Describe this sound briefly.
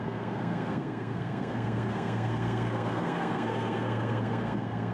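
Class 221 Voyager diesel-electric multiple unit pulling out and passing close by, its underfloor diesel engines running under power as the coaches roll past.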